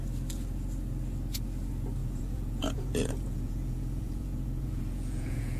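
BMW 528i's 3.0-litre inline-six idling, heard from inside the cabin as a steady low hum, with a couple of faint clicks.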